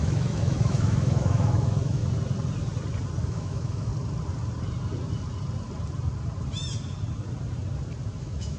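Steady low rumble of motor traffic, easing off a little, with one short high-pitched chirp about six and a half seconds in.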